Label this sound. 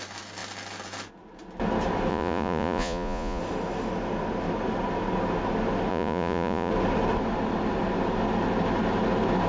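welder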